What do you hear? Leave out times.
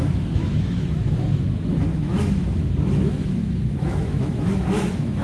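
Many motorcycle engines running together as a convoy rides past, with engines revving and their pitch rising and falling.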